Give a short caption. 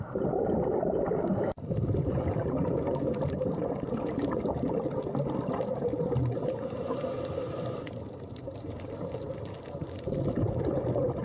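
Scuba diver breathing through a regulator underwater.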